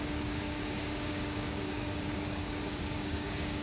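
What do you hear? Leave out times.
Textile finishing machinery running steadily, a loud even mechanical noise with a low hum.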